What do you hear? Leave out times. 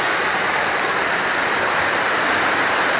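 Rushing mountain stream.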